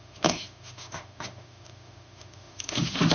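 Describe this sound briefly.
Paper being folded and creased by hand on a wooden table: irregular rustling and swishing with sharp strokes as the folds are pressed flat, and a few dull thumps.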